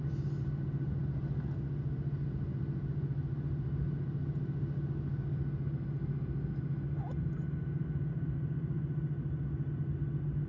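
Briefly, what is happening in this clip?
Cabin noise of a Boeing 737-900 taxiing, its CFM56-7B turbofan engines at idle: a steady low hum with a few held tones over an even rush.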